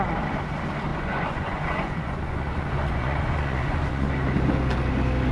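Skis sliding over packed snow with a steady low rumble and wind on the microphone, and a low steady hum joining about halfway through.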